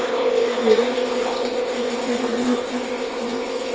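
Many honeybees buzzing together in a steady, dense hum.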